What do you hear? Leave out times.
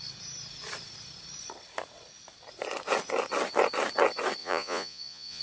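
Knife chopping a red onion on a plastic cutting board: a few single cuts.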